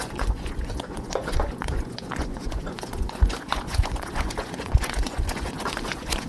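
Whisk working thickened custard cream as it cooks in a stainless steel saucepan: irregular wet squelches and plops, with small clicks as the whisk meets the pan. The cream is stiff and cooked through, being stirred hard so that the bottom and sides do not catch.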